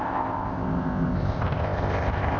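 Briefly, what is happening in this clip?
Steady motorway traffic: tyre noise of cars and lorries passing at speed.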